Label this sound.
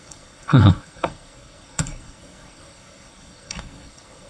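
computer mouse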